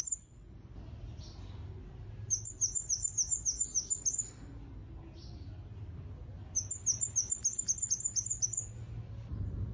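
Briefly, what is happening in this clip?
Red-headed flowerpecker (kemade kepala merah) singing.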